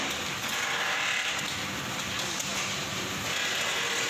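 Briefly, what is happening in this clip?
Steady factory-floor machinery noise in a vehicle assembly plant.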